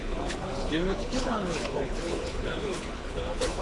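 Background voices of several people talking at a distance, with a few faint clicks.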